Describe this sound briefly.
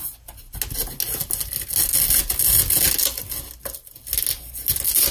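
A fabric divider panel being rubbed and pressed into place inside a canvas organizer caddy, its Velcro strap fastening.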